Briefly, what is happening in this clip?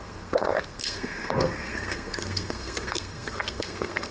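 Close-up eating and drinking sounds: sips from a mug and chewing.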